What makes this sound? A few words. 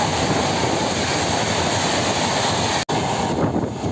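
train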